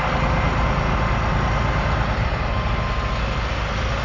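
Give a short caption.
2006 International chipper dump truck's diesel engine running steadily while it powers the hydraulics for the aerial boom and the tipping chip box, with a steady whine on top.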